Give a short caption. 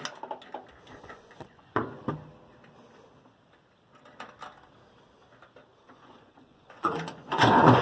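A few faint clicks at the controls.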